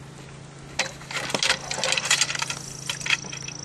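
Telescope truss poles and their fittings clinking and rattling as they are seated into the bottom connections of a Dobsonian's mirror box, starting with a sharp click about a second in and followed by a run of irregular metallic clinks.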